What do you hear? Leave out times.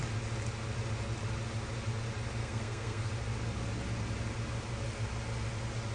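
Steady low mechanical hum of a running household appliance, holding one even pitch throughout, with a few faint light ticks and taps over it.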